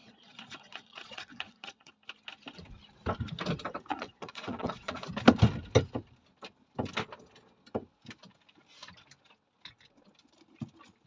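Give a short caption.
Water splashing and lapping against a small boat's hull in uneven bursts, with scattered knocks and clicks.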